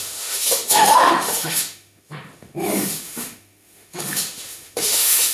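A dog barking in several short bursts with quiet gaps between them, the loudest about a second in.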